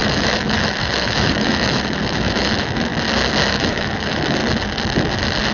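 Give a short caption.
Wind buffeting the microphone of a bicycle-mounted camera, mixed with road and traffic noise from riding in city traffic.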